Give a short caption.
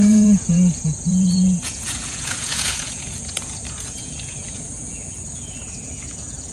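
Digging into dry leaf litter and soil with a small hand tool: faint rustling and scraping, and a few light clicks from the tool.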